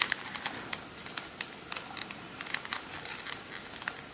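Origami paper crinkling with faint, irregular small crackles and ticks as fingers pinch and fold it.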